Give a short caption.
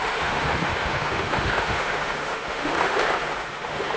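Small waves lapping and washing on a sandy shore, a soft steady wash.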